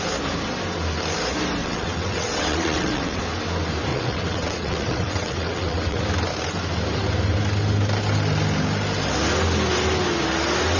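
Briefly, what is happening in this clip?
Mitsubishi Canter truck diesel engine running and revved up and back down in several short blips. Its freshly fitted injection pump has not yet been re-set, and the engine still runs unevenly.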